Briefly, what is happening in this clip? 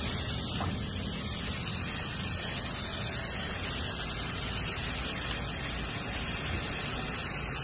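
Richpeace automatic non-stop sewing machine running, a steady mechanical noise with a thin high whine over it, amid factory background noise. A few sharp clicks stand out.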